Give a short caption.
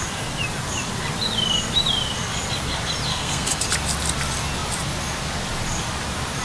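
Forest ambience.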